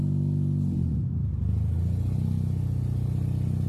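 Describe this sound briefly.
Mazda RX-8's twin-rotor Wankel rotary engine idling just after a start following more than two years of sitting.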